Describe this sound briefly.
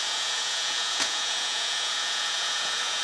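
Wagner heat gun blowing steadily.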